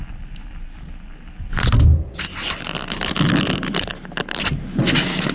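Handling noise close to the microphone: a thump about one and a half seconds in, then rustling, scraping and a run of small clicks, like keys jangling, as a hand reaches for the camera.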